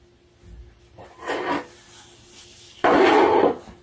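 Ceramic plate scraping and sliding across a wooden tabletop as it is set down: a faint rub about one and a half seconds in, then a louder scrape lasting almost a second near the end.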